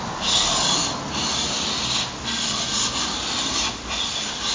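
A single-bevel Japanese kitchen knife being ground on a water whetstone, its bevel laid flat on the stone: a steady scraping of steel on stone in back-and-forth strokes of about a second each, with a brief break at every turn.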